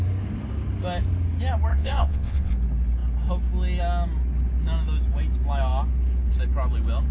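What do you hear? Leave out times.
Steady low engine and road drone inside the cab of a moving truck.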